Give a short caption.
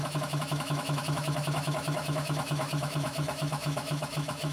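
Gütte GT03 Stirling engine running, a 90° V-type hot-air engine driving a small generator by belt.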